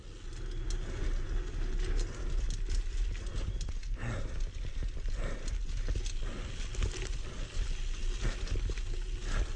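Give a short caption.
Single-speed mountain bike ridden along dirt singletrack: a steady low rumble from the tyres and riding, with frequent sharp rattles and knocks from the bike over bumps.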